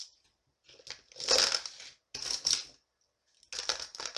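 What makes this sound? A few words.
pens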